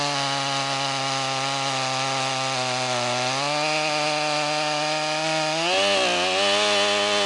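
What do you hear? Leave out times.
Large new Stihl two-stroke chainsaw with a long bar cutting through the butt of a big red oak log.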